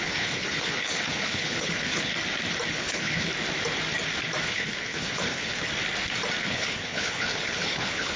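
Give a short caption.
N gauge model train running along the track, heard from a camera riding on it.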